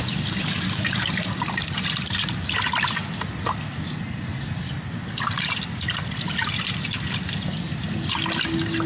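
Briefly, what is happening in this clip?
Water sloshing and splashing in short, repeated bursts as hands wash skinned frogs in a pot of water.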